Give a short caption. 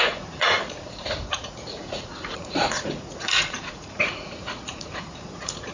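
Wooden chopsticks and a wooden spoon clicking and scraping against an aluminium ramen pot and a ceramic bowl as ramen noodles are dished up and eaten, with three longer, louder wet stretches of noodles being lifted and eaten.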